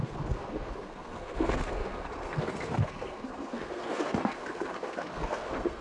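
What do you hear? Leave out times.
Sea water lapping and splashing against shoreline rocks: an uneven wash with small irregular splashes.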